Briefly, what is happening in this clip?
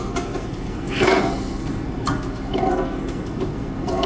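Two wrenches clicking and scraping on threaded steel pipe fittings on an air compressor's discharge line as a stuck fitting is worked loose.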